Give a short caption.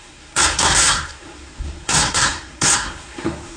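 Sharp metallic clicks and clinks from a hand-pump diesel injector tester as a Land Rover 2.25 diesel injector's opening pressure is set to 135 bar with an Allen key on its adjuster.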